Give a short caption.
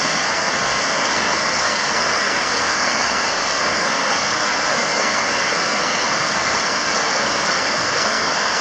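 Floodwater of the swollen Júcar river rushing over the stones of a weir: a steady, even rush of white water.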